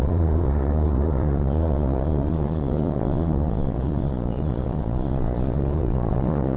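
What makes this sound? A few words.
engine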